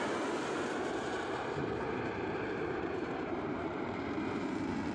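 Jet engine noise from a Thunderbirds F-16 fighter jet just after a low pass, loud and steady as it pulls away. Its high hiss thins out about one and a half seconds in, and the pitch sinks slightly as it recedes.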